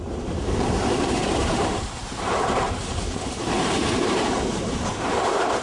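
Snowboard edges scraping across snow through a series of turns, each turn a swelling rush, with wind rumbling on the microphone.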